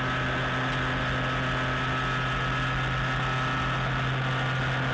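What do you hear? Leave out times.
Just 103 ultralight's Polini Thor 250 two-stroke engine and propeller at takeoff power, very loud and close to an onboard camera.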